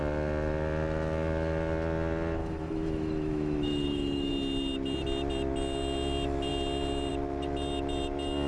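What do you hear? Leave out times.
Motorcycle engine running under way with steady wind rush.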